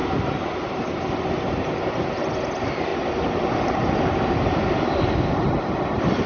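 Passenger train running along the track, a steady low rumble of wheels on rails that slowly grows louder as it approaches.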